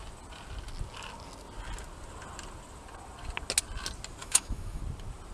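Via ferrata lanyard carabiners clinking, with a few sharp metallic clicks from about three and a half seconds in, over a low rumble.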